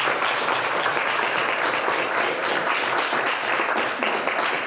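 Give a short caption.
Audience applauding.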